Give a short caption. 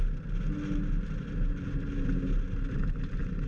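Loud steady rumble of a velomobile riding fast on asphalt, picked up by a camera mounted on the vehicle: road and wind noise.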